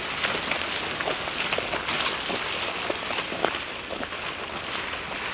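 Brushy tree branches dragged over a gravel driveway: a continuous crackling scrape of twigs and stones, full of small clicks.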